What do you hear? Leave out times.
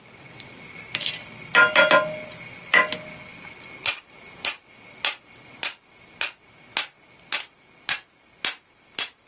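Big hammer tapping a brass bar held inside a machinist level's vial tube, driving out the old end plug.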